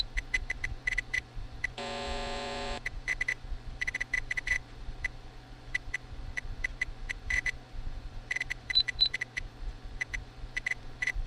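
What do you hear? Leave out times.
PC internal-speaker beeps from an earthquake-mapping program.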